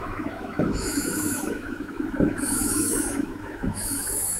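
A pen drawn across a writing board in four straight strokes, each a short high scratchy rasp about half a second to a second long, with light taps where the tip meets the board.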